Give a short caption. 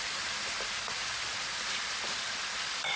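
Pork, squash and eggplant sizzling steadily in a wok while being stirred with a wooden spoon, with a few short knocks of the spoon against the wok.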